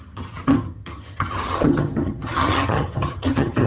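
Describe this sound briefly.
Plastering trowel scraping wet cement render across a rough wall in a run of irregular strokes, with short pauses between clusters.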